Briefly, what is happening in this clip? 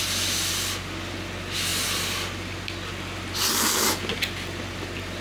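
A person slurping instant cup noodles with broth.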